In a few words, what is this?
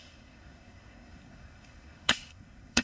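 cleaver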